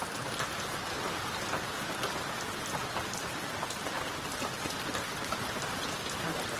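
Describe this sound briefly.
Steady rain falling, a close patter of many small drops over an even hiss.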